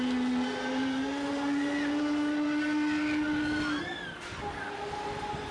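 A single long held tone from the Break Dancer ride's loudspeakers, rising slightly in pitch for about four seconds and then breaking off, with steadier, fainter tones after it.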